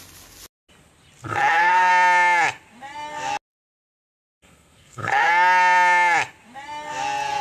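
Goat bleating: a long bleat followed by a shorter, quieter one, and then the same pair again after about a second of silence.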